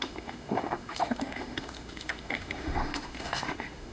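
Mouth sounds of a person eating creamy pasta: a noodle strand drawn in at the lips, then wet chewing with many small, irregular clicks and smacks.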